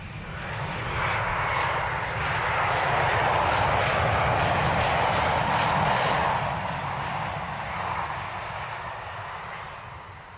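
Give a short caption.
Boeing 737 airliner's turbofan engines in reverse thrust on the landing roll.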